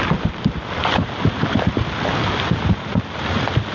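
Rain falling with a steady hiss, and irregular drops tapping close to the microphone.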